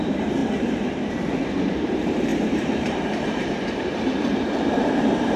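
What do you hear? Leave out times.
Passenger train rolling slowly through station trackwork, heard from aboard.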